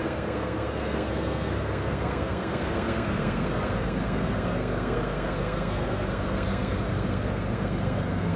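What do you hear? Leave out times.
Outdoor street ambience with a motor vehicle's engine running nearby.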